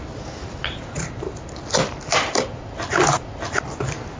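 Cardboard box being handled and its top flap pulled open: a string of short, sharp cardboard scrapes and snaps, most of them between about two and four seconds in.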